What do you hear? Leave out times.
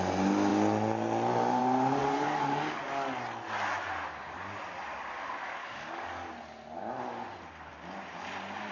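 A Lada saloon's engine revving high and dropping back again and again as it is driven hard through tight turns, with tyres squealing through the corners.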